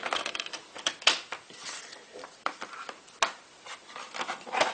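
A Blu-ray steelbook and its packaging being handled and put away: rustling with a run of sharp clicks and taps. The sharpest clicks come about a second in, around the middle, and near the end.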